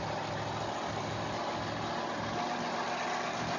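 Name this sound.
truck engine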